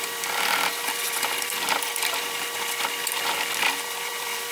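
Fine #0000 steel wool scrubbing surface rust off a shotgun's steel magazine tube with solvent: faint, uneven scratchy rubbing with a few light clicks.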